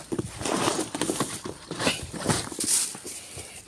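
Thin plastic bin bags rustling and crinkling in irregular bursts as gloved hands rummage through bagged clothes and shoes.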